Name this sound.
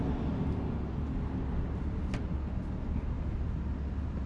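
machine rumble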